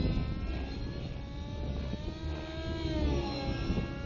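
The MAX-55HZ-R glow engine of a T-REX 600N nitro RC helicopter, breathing through an MS55-3D ZERO.SP tuned muffler, running at high revs in aerobatic flight. Its pitch sweeps down and up several times as it flies, over a low rumble.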